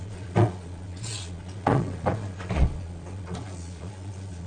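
Cookware knocking on a glass-top electric hob as a frying pan is set down beside a saucepan: about four separate knocks, the loudest about two seconds in, over a steady low hum.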